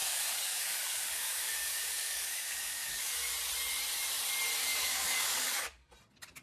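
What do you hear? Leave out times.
Cordless drill and table saw running together as a square wooden stick is spun through a dowel-making jig and shaved round by the blade, heard in several cut-together passes with a steady machine tone.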